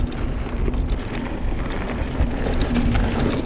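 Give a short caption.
Specialized Stumpjumper mountain bike ridden along a dirt trail: a continuous rumble of tyres and wind noise, broken by sharp knocks and rattles from bumps.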